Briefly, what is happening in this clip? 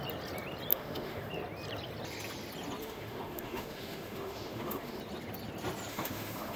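Birds chirping over a faint outdoor background.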